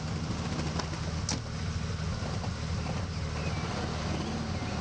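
Pagani Zonda's Mercedes-AMG V12 running at low revs with an uneven low rumble. Its pitch climbs a little in the second half under a touch of throttle. Two sharp clicks come about a second and one and a half seconds in.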